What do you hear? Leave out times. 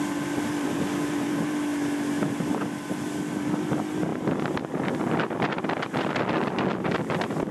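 Motorboat engine running steadily at towing speed, a steady hum under the rush of wind and water.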